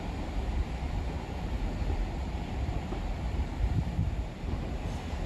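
London Underground S Stock train pulling out of the platform and running away down the track, a steady low rumble, with wind on the microphone.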